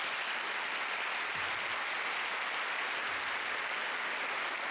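Audience applauding, a steady even clapping that holds at one level throughout.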